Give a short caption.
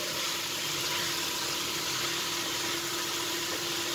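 Chicken cubes sizzling in a hot oiled wok over a gas flame as they are tipped in and stirred.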